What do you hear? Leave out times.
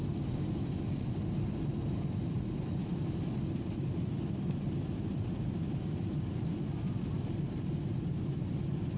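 Airliner cabin noise during landing: engine and airflow noise heard from a window seat inside the cabin, loud, steady and low-pitched, with no distinct thumps or changes.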